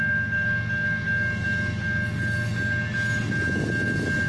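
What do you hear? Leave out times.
Grade-crossing warning bell ringing steadily as a Canadian National freight train's diesel locomotives approach.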